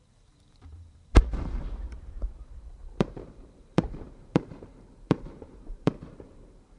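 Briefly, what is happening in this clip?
Ikebun's 10-inch shakudama firework shell, a rising-tail four-pistil changing chrysanthemum.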